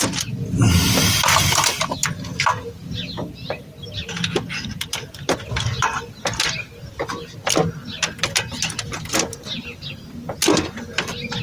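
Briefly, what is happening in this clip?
Hand ratchet and socket working a grimy bolt, clicking in irregular short runs.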